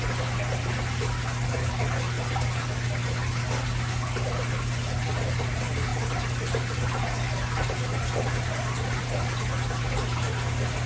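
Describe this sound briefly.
Aquarium filter running: a steady rush and trickle of water, with a steady low hum underneath.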